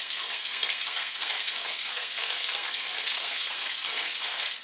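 Marbles under a cloth, rubbed hard across a ceramic tile floor: a steady scraping rattle of many small clicks that stops shortly before the end.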